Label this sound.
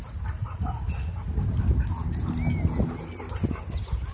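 dogs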